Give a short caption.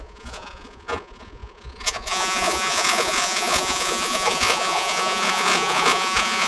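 Cordless power tool driving in a lower-fairing mounting bolt.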